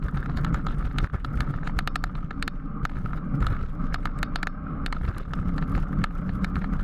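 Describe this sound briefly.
Steady wind rush and road rumble on a camera riding along with a racing bicycle at speed, with constant small rattles and ticks from the bike and road surface.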